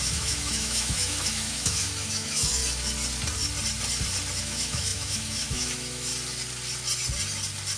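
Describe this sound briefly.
Chopped onion and chilli-ginger-garlic paste sizzling in hot oil in an iron kadhai, stirred and scraped round the pan with a spatula as the onion nears golden.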